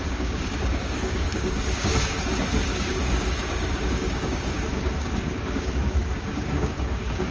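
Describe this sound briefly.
Passenger train's running noise heard from inside the coach: a steady low rumble of wheels on rail.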